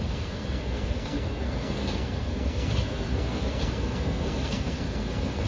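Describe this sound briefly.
Freight cars of a coal train rolling past, wheels clacking over the rail joints.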